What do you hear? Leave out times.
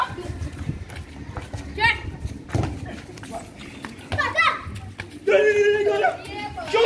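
Children's voices calling and shouting to each other while playing street football.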